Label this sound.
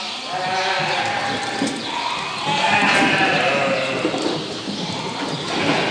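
sheep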